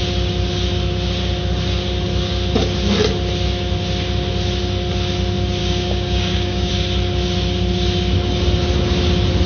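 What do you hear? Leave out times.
Automatic tunnel car wash running: cloth washer curtains and brushes working over a car under water and foam spray, with a steady hiss and a machinery hum holding a few steady tones.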